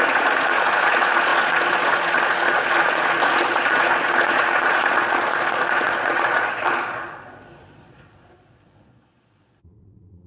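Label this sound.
applause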